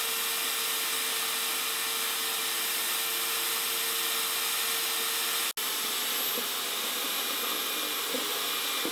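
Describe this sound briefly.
Portable bandsaw cutting slowly through a thick-walled steel pipe with solid concrete inside, its motor running with a steady whine.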